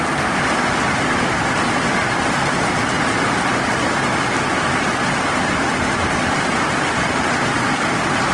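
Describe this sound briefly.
Heavy tropical rain pouring steadily onto tree leaves and a puddled dirt yard: a loud, even hiss.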